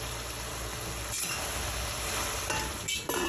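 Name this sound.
frying pan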